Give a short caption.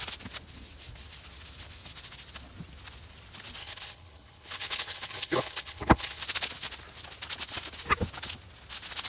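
Irregular knocks and taps on wood.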